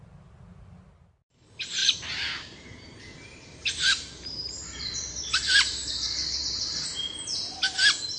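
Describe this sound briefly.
Tawny owl calls.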